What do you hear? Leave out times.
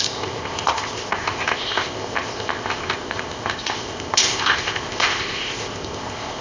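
Ratchet wrench clicking in irregular runs as bolts are turned out of the engine's lower timing cover, with metal tool clinks, over a faint steady hum.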